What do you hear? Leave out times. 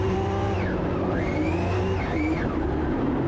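Competition drift car's engine heard from inside the cockpit at full attack in a tandem run.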